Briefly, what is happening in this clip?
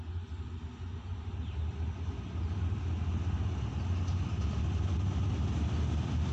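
Hitachi diesel-electric locomotive 4509 pulling a passenger train out of a station.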